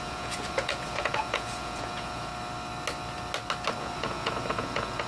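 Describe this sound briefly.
Steady hum of a biosafety cabinet's blower. Over it come scattered sharp clicks and taps from an electric pipette controller and the plastic pipette and culture flask being handled.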